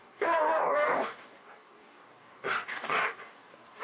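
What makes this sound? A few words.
dog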